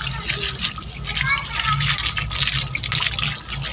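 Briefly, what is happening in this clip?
Water from a hose spraying onto a bonsai's bare root ball and splashing down onto a rock and into a bucket, washing the soil out of the roots.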